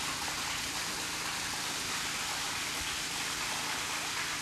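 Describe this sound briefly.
Pumped water gushing from a hose into a water tank as it begins to fill, a steady splashing rush.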